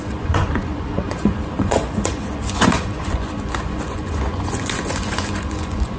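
Clear plastic shrink wrap being torn and peeled off a cardboard box, crinkling in a string of sharp crackles, the loudest about one and a half and two and a half seconds in.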